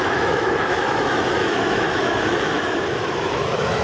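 Torch flame burning with a steady rushing noise as it heats a heat-shrink pipe sleeve to shrink it onto the pipe.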